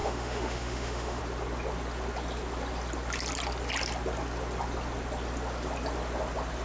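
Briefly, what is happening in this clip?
Steady trickle of water in a goldfish tub, over a low steady hum.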